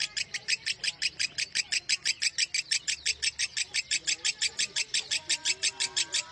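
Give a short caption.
Lovebird singing a long, unbroken ngekek chatter in the tight-spaced 'konslet' style.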